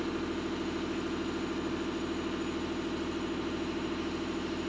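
Steady low machine hum with a fast, even flutter, like a motor running; no voice.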